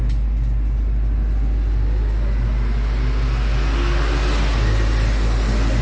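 Steady low engine rumble, unchanging throughout.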